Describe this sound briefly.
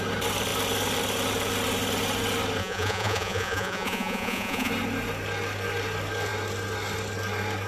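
Drill press running and boring a large hole into a plywood block with a Forstner-type bit: a steady motor hum under a rasping cutting noise.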